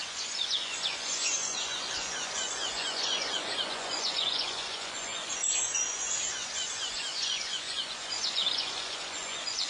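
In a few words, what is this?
wind chime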